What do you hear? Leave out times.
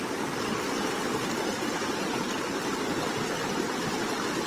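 Shallow mountain stream rushing over rocks, a steady rush of water.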